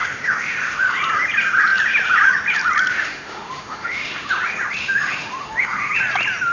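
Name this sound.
birds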